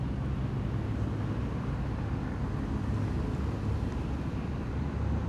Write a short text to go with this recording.
am lindenauer markt. straßenbahnen und autos, im hintergrund schwatzende kinder.